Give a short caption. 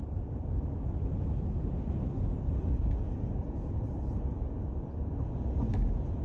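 Steady low road and engine rumble heard from inside a car cruising on a highway.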